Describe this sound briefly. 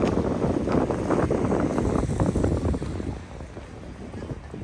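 Wind buffeting the microphone in uneven low rumbling gusts.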